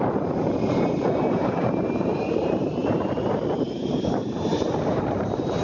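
Airbus A320-232's IAE V2500 turbofan engines running up for take-off: a loud, steady jet roar with a thin whine that rises slowly in pitch as the engines spool up.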